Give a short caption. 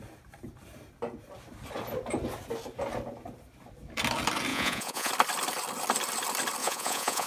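Hand-cranked 1930s manual conical burr coffee grinder grinding coffee beans with its burrs set just touching, on the finest setting. Lighter clicks and rattles come first.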